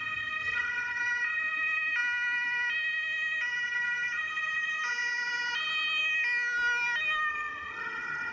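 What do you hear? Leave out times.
Several German two-tone fire engine sirens (Martinhorn) sounding at once, each stepping between its two notes out of step with the others.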